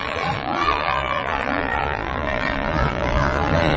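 Several voices talking and calling out over one another, the chatter of spectators and players at a futsal game.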